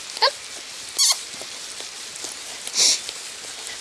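A rider's short high-pitched kissing and clucking sounds, cues to a horse to keep trotting. There is one squeak about half a second in and another about a second later, then a brief breathy hiss near the end.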